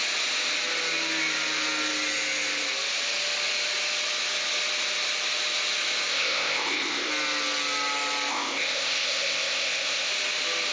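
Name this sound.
angle grinder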